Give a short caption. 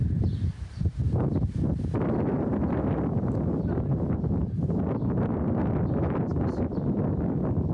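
Wind buffeting a phone's microphone.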